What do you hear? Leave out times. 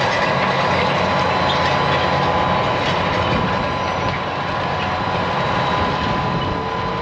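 John Deere tractor pulling a corn planter across a field, its engine running steadily under load with a few steady whining tones.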